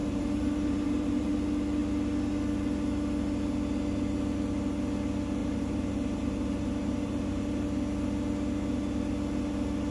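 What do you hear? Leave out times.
Gorenje SensoCare WAE74 front-loading washing machine spinning up.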